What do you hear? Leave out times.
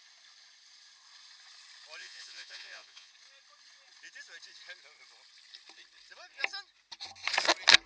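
Mountain bike tyres splashing through shallow floodwater.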